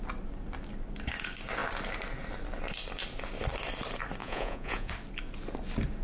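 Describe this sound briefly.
Eating a steamed swimming crab: shell cracking and crunching as the body is pulled apart and bitten, with chewing, in many short sharp cracks throughout.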